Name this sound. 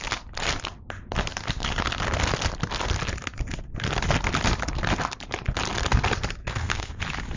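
plastic bag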